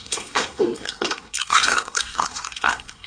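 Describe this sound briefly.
A person chewing a mouthful of fermented skate (hongeo) close to the microphone, in an irregular run of sharp crunches as the skate's cartilage is bitten through.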